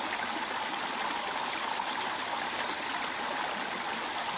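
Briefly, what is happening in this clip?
Small stream running steadily over rocks: an even rushing and trickling of water that holds the same level throughout.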